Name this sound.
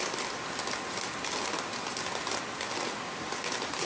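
paper slinky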